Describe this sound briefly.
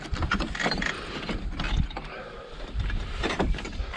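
Climber scrambling over broken rock: irregular knocks and scrapes of boots and hands on stone.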